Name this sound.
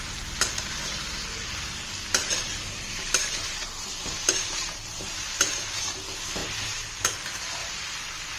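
stirring pan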